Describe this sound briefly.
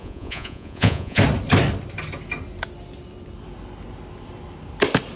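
Hammer blows.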